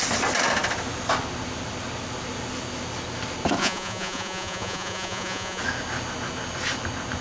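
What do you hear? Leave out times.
Scattered sharp metal clinks and knocks as a steel ruler and a long serrated bread knife are handled and set down on a large sponge cake and the counter, over a steady low hum.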